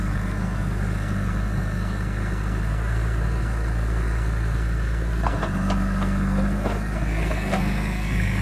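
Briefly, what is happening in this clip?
JCB 3DX backhoe loader's diesel engine running steadily as the backhoe digs.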